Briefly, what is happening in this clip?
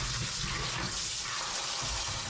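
Kitchen tap running, its stream splashing onto chopped potatoes in a metal draining pan as they are rinsed.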